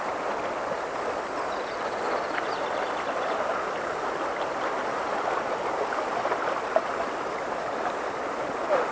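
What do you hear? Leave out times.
Shallow river running over a gravel bed: a steady rush of flowing water, with a few faint clicks.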